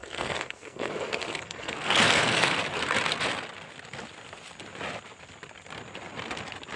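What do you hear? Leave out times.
Thin plastic bag crinkling and rustling as it is handled.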